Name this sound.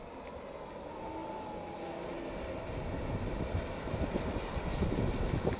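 jeep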